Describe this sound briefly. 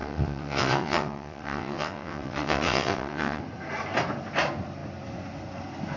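Caterpillar 320C hydraulic excavator working under load, its swapped-in Mercedes 366 six-cylinder diesel running steadily while the bucket digs and scrapes through earth and stones. Irregular knocks and scrapes come through on top of the engine hum.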